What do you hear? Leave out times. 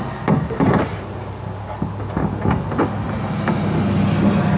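Side snips clicking and scraping on a hose clamp tab as it is bent straight.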